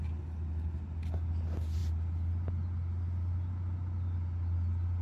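Diesel truck engine running with a steady low drone, and a few short scuffs of noise about one and a half seconds in.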